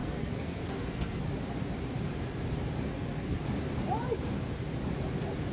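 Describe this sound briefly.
Steady low rumble of workshop background noise throughout.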